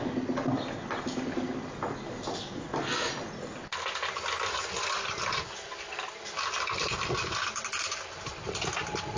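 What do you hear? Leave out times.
Irregular clicks, rattles and scrapes of old wires and metal parts being pulled and twisted loose by hand inside the wooden case of a vintage sinusoidal stimulator unit.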